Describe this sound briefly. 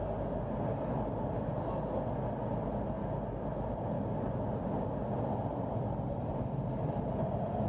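CAF AS 2014 steel-wheeled metro train running at speed through a tunnel, heard from inside at the front of the train.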